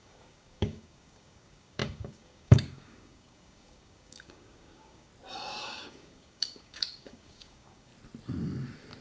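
A man drinking beer from a glass: a few gulps about a half, one and a half and two and a half seconds in, the third the loudest, then a breath out and small lip smacks as he tastes it, and a short low sound near the end.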